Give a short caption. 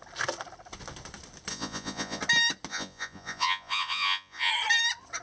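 Lavender Old English Game bantam chickens clucking and calling.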